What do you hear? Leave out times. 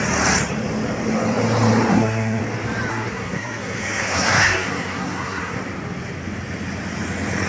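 Light road traffic passing close by.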